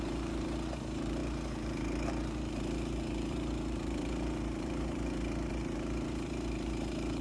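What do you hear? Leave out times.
Honda snowblower's engine running steadily under load while its auger and impeller throw snow out of the chute.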